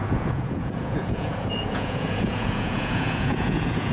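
Steady road-traffic noise: engine and tyre rumble from a vehicle such as a pickup truck driving past on the road.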